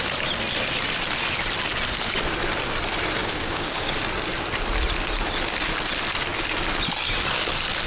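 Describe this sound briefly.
Outdoor background hiss with soft handling sounds: a ladle spreading white sauce over grated cheese and gloved hands laying lasagna sheets in baking trays.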